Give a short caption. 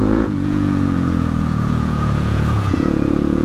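Crossfire RM250 dirt bike's single-cylinder engine pulling at riding speed, its pitch climbing and falling back several times as the throttle is opened and eased or the gears change.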